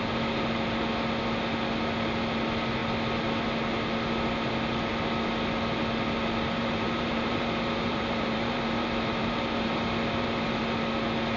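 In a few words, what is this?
extractor fan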